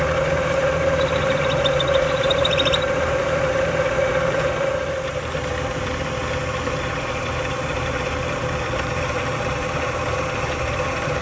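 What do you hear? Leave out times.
Mini lathe motor running with a steady whine while 5.56 brass cases are worked on it.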